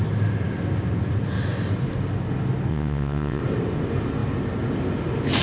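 Steady low rumble of distant city traffic, with two brief airy rustling sounds, one about one and a half seconds in and another near the end.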